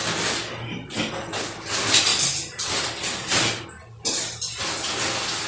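A sponge or cloth rubbing and scrubbing against a glass shower panel: several separate scratchy strokes, a brief pause about four seconds in, then steadier rubbing.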